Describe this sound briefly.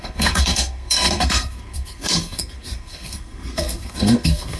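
Small metal latch pieces clicking and scraping against a metal target plate as they are pushed into its slots. The clicks come in several short clusters.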